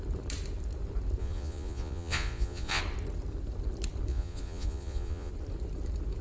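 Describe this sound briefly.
Campfire burning.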